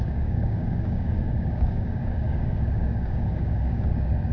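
Steady low rumble of a vehicle driving slowly, heard from a camera mounted on the vehicle: engine and road noise with no sharp events.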